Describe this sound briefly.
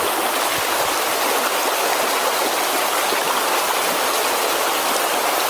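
Fast, shallow river water rushing steadily over rocky riffles.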